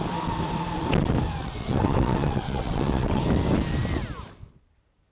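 Quadcopter's brushless motors and propellers running hard at full throttle, with a steady whine, heard from the camera slung beneath it; a sharp tick sounds about half a second in. Near the end the motors spool down with a falling whine and stop, after the overloaded quad has come down under the camera's weight.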